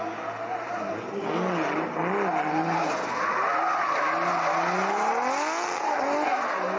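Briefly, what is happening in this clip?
Rear-wheel-drive BMW E46 3 Series drifting, its engine revs rising and falling again and again as it holds the slide, with tyre squeal and skidding under it.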